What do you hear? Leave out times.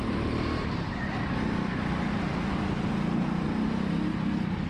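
Go-kart engine running hard, recorded from the kart itself. Its pitch rises and falls over and over as the kart accelerates and brakes through the corners.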